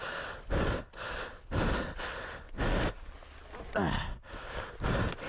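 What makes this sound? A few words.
breathing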